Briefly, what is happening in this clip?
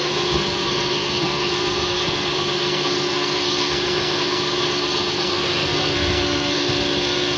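Tow truck's engine idling steadily, with a constant droning hum.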